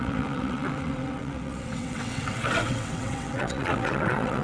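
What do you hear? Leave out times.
JCB crawler excavator's diesel engine running steadily under working load.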